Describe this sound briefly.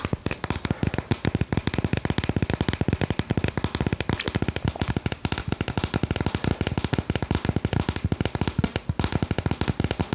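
Fingernails tapping and scratching quickly on a hard plastic phone case held right against the microphone, a dense stream of small clicks.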